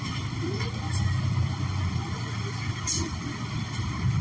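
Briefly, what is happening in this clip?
Inside a New Flyer XN40 city bus under way: the Cummins Westport L9N natural-gas engine and Allison automatic transmission running, the engine note rising and falling as the bus pulls away and changes gear, over road noise.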